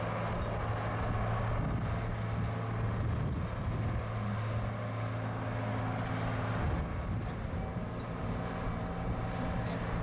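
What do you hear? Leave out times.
Case 6T-590 six-cylinder diesel engine of a 1982 Case 880C crawler excavator running steadily while the boom, stick and bucket are worked and the upper structure swings.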